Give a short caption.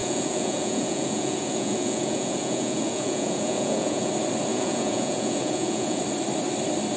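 Electric arc welding of a steel repair panel into a car's front wing seam.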